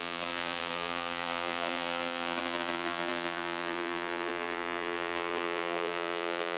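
Engines of a minivan and a light pickup truck grinding slowly up a steep, rough gravel slope, with the drone of loaded trucks queued behind. The engine note is steady, its pitch drifting slowly down over a few seconds in the middle.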